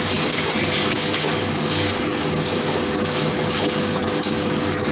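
Chopped tomatoes and capsicum sizzling in hot oil in a metal kadai as a steel spatula stirs them, with a few sharp scrapes and clicks of the spatula against the pan.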